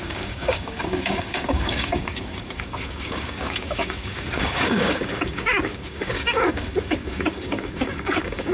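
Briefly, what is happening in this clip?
Newborn puppies nursing.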